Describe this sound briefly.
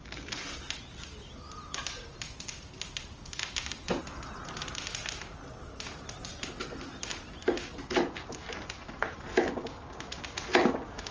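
Kitchen knife chopping onion and white radish on a wooden cutting board.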